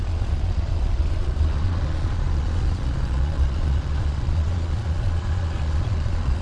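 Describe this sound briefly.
Propane-powered Hyster forklift engine running steadily while it carries a heavy lathe.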